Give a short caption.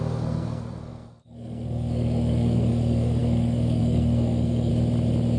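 Steady drone of a Cessna 182's piston engine and propeller in cruise flight.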